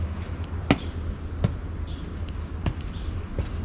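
Footsteps on a dirt path: a few sharp, unevenly spaced steps over a steady low rumble.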